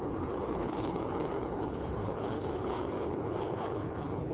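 Belgian Air Force F-16 Fighting Falcon's jet engine, a loud, steady rush of jet noise as the fighter climbs overhead.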